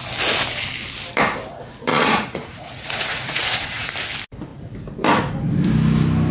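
Stainless steel spoons clinking as they are slid out of crinkling plastic sleeves and set down on a wooden table, with a few sharp metal clicks. A louder clink comes about four and a half seconds in.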